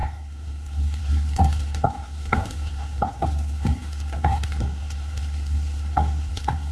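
Wooden spatula stirring diced onion and green chilli in a non-stick frying pan, with irregular scrapes and taps against the pan over a gentle sizzle of the onions frying in olive oil. A steady low hum runs underneath.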